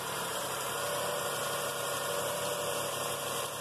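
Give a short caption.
1999 Lexus RX300's 3.0-litre V6 idling steadily with the hood open. The engine is running on a loose main ground strap for the engine computer, the fault behind its no-start.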